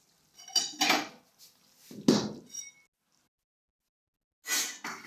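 Clanks and knocks of a steel kadai and its metal ladle as the pan is lifted off a gas stove and set down on the counter. The knocks come one at a time, one with a short metallic ring, with a silent stretch of about a second and a half before a last few near the end.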